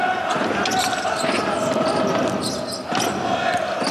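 Basketball bouncing on a hardwood court during live play, several sharp bounces over the steady background of the arena, with players' voices.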